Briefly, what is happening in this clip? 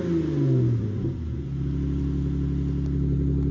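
Jeep Gladiator's V6 cold-starting through a newly fitted Rough Country dual cat-back exhaust.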